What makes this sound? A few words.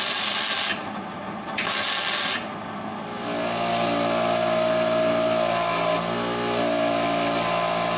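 welder, grinder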